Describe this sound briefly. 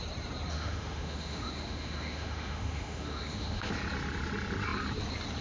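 Forest ambience of wild animals calling in the trees.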